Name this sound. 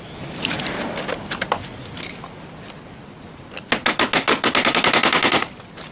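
clicking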